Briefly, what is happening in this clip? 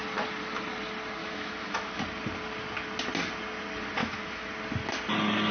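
HP OfficeJet Pro 8139e's automatic document feeder pulling pages through for a scan: a steady hum broken by clicks.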